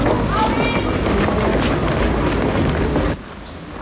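Wind rumbling on the microphone outdoors, with indistinct voices in the background. The sound cuts off suddenly a little over three seconds in, leaving a quieter background.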